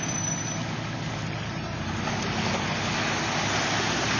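Four-wheel-drive SUV's engine running steadily as it drives into a flooded, muddy trail, with its tyres churning and splashing through the water. The rushing water noise grows louder about two seconds in.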